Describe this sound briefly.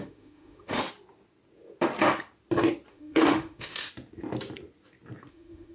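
Hands handling and posing a ZD Toys Mark XXI Midas action figure.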